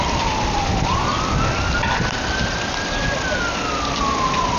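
A faint siren wailing slowly, its pitch falling, then rising again from about half a second in and falling once more near the end. A sharp click cuts in about two seconds in.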